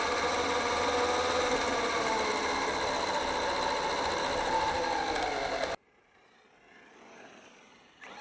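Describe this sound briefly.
Brushless 4350kv electric motor and gear drivetrain of an FTX Carnage 2.0 RC truck whining steadily, close up as heard from the truck itself, with several steady tones whose pitch shifts only slightly.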